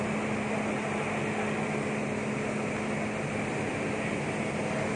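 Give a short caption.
Nilgiri Mountain Railway X-class steam locomotive standing at the platform with steam up: a loud, steady hiss with a steady low hum.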